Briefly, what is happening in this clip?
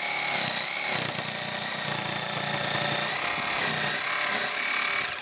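Ryobi 18 V cordless jigsaw cutting through a thin wooden board: a steady rasping buzz with a wavering whine.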